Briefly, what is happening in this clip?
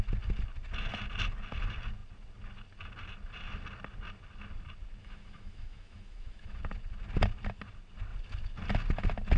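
Mountain bike rolling downhill over a rough, stony gravel track: tyres crunching and the bike rattling and knocking over rocks, over a constant low rumble.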